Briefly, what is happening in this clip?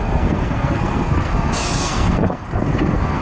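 International 4900 refuse truck with its DT466E diesel running, a steady low rumble.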